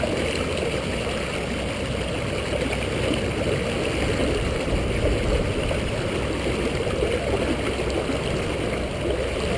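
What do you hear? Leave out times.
Steady rush and gurgle of water streaming along a sailboat's hull as it runs downwind under spinnaker.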